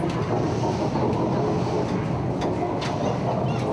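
Staged earthquake effect in a mock subway station: a continuous loud rumble with a train running through it, broken by several sharp metal clanks and crashes.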